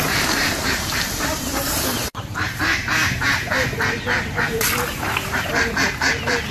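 Domestic fowl calling in a rapid series of short, repeated calls, about four a second. The calls break off for an instant about two seconds in.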